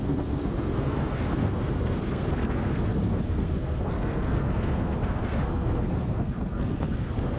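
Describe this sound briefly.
Heavy wind buffeting on the microphone of a pursuing vehicle moving fast through streets, mixed with the rumble of its running and road noise.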